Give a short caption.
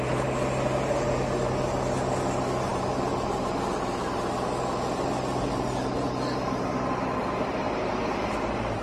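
Farm tractor's diesel engine running under load while the front loader works a gravel pile.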